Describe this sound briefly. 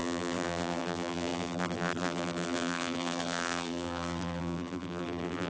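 Several enduro motorcycle engines idling and revving hard, their pitch climbing and dropping again and again as bikes pull away one after another.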